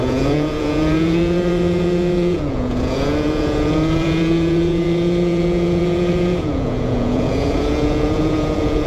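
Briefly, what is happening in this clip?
Scooter with a TPR 86cc big-bore kit on its two-stroke Minarelli engine, under way.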